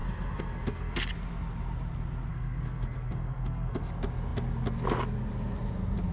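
A vehicle engine idling steadily, with scattered light clicks and ticks and two brief higher-pitched sounds over it.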